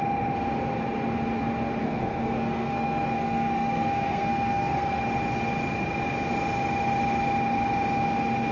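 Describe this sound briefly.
Shinkansen bullet train standing at the platform: a steady electrical whine at one constant pitch over a low, even hum, with no rise or fall in pitch.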